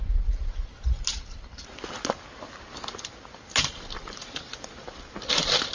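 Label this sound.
dry twigs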